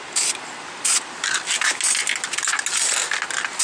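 Aerosol spray-paint can hissing in many short bursts as letters are sprayed onto a car door, the sprays coming thicker and faster in the second half.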